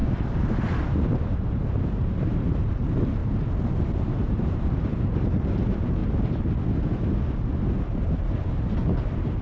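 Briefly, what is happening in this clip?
Steady low rumble of wind buffeting the microphone, mixed with road noise from a moving car, with a few brief hissing swells along the way.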